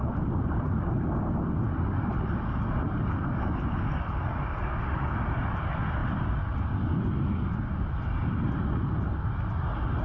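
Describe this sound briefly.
Steady wind blowing across an action-camera microphone, with surf washing in the shallows.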